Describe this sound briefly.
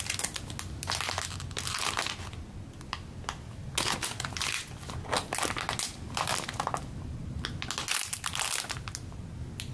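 Clear plastic bags around squishy toys crinkling in the hands, in many short, irregular bursts as the bagged toys are picked up, held and turned.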